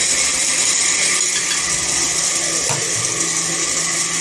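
A utensil stirring and scraping ingredients inside a blender jar, over a steady hiss, with a single sharp knock about three seconds in.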